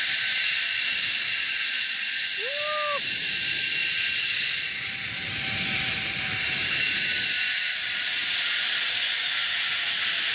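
Zip-line trolley pulleys running along the steel cable: a steady, high whirring hiss, with a low rumble from about four and a half to seven and a half seconds in.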